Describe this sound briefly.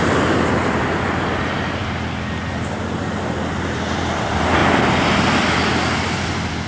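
Ocean surf on a sandy beach.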